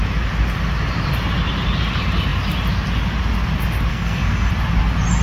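Low rumble of wind on the microphone with small birds chirping, and a high, falling bird call near the end.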